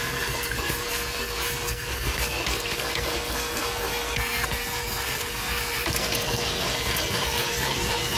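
Vacuum cleaner running with a steady whine, its hose nozzle sucking and rubbing over a carpet floor mat, with occasional small clicks as bits of debris are sucked up.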